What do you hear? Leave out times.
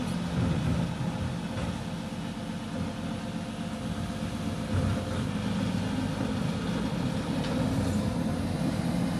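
Recycling lorry's diesel engine running steadily.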